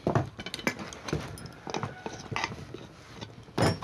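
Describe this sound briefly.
Irregular metallic clinks and knocks of an adjustable wrench and hands working a wheelbarrow wheel's metal rim, hub and tyre.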